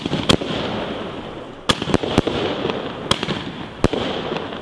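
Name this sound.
firework battery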